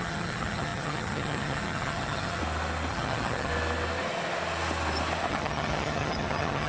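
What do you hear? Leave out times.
Diesel engine of heavy earthmoving machinery running with a low, steady hum, its pitch shifting up and down a few times as the revs change.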